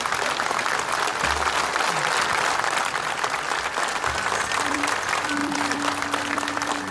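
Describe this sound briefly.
Large seated audience applauding, a dense even patter of many hands clapping.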